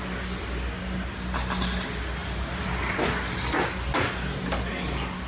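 Electric motors of 1/10-scale 4WD touring RC cars whining as they race on carpet, their pitch rising and falling as they speed up and brake for corners. Two sharp knocks about three and a half seconds in, as a pair of cars passes close by, stand out as the loudest sounds, over a steady low hum.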